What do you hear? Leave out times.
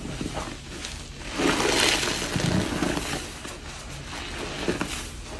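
Soapy water gushing out of a soaked, grid-scored foam sponge as it is squeezed over a tub of suds, in two long squeezes.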